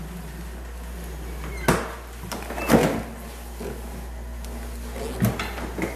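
The doors of a Sharp two-door refrigerator being opened and shut. There is a sharp knock about one and a half seconds in, a louder one about a second later, and several smaller knocks near the end.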